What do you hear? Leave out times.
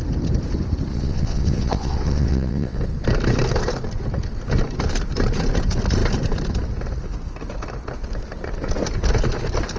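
Mountain bike ridden fast down a dirt woodland trail: wind rushing over the bike-mounted microphone, with tyres running on dirt and the bike rattling and knocking over bumps.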